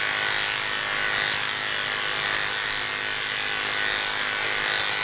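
Electric dog grooming clippers with a number 10 blade and a 13 mm magnetic extension comb running steadily as they take the bulk out of the coat down the dog's back.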